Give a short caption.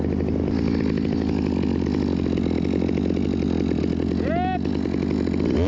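Two-stroke top-handle chainsaw cutting through sycamore limbs. It runs at full throttle through a cut.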